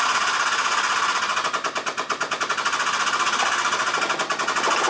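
Hydraulic shop press pump running with a rapid rhythmic chatter as it presses a bearing onto a Land Rover LT77 gearbox mainshaft. A steadier hum joins the chatter near the end.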